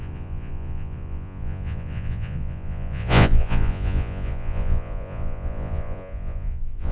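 Car interior sound on a dashcam: a steady low rumble of road and engine noise, broken about three and a half seconds in by one loud bang as the car is violently jolted in a crash. A second, shorter knock comes near the end, as the car ends up in snow.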